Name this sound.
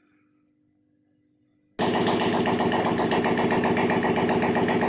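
scooter engine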